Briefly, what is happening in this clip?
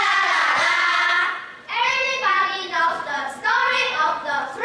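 A group of children singing together.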